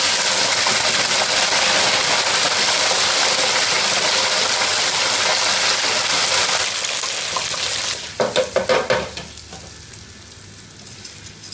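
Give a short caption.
Floured soft-shell crabs sizzling and bubbling in hot oil in an electric deep fryer.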